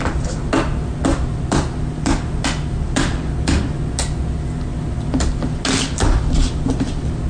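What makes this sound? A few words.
clicks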